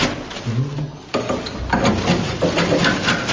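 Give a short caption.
Swiftlets chirping and clicking in a swiftlet nesting house: a busy run of short, sharp clicks and twitters.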